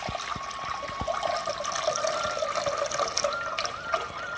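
Tamarind water poured in a steady stream from a brass pot into a metal pot, splashing as it fills, with a sustained, slightly wavering ringing tone throughout.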